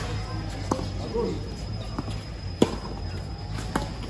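Tennis rally on a hard court: sharp pops of racquets striking the ball and the ball bouncing, roughly one a second, the loudest about three seconds in.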